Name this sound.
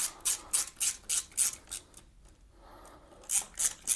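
ratchet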